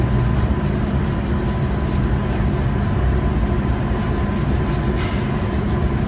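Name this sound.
pencil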